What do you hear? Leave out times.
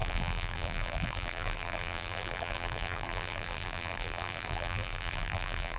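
Shallow water splashing and churning irregularly as a fish hooked on a hand line thrashes at the surface.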